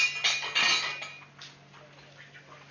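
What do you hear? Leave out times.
Metal pieces rattled and clattered hard against each other.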